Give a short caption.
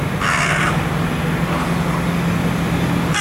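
Juvenile jungle crow (large-billed crow) calling.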